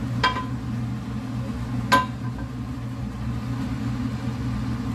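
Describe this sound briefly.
A steady low mechanical hum, like a kitchen fan running, with a few scattered light knocks.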